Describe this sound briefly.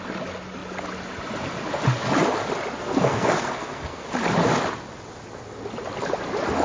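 Small sea waves breaking and washing up over sand close by.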